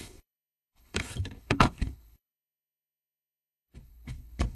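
Knocking on a wooden door: a short run of sharp knocks about a second in, then another run of knocks starting near the end.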